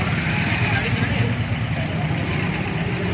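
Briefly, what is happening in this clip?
Street traffic noise: a steady low engine rumble from vehicles close by, with faint voices in the background.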